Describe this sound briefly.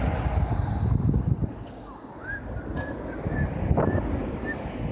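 Road traffic passing on a street, with wind buffeting the microphone.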